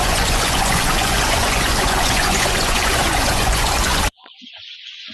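Steady rushing of running water, like a stream, that cuts off suddenly about four seconds in. A faint high hiss then fades in and grows louder near the end.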